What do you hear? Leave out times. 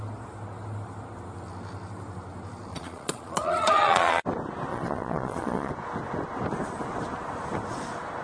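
Baseball game sounds.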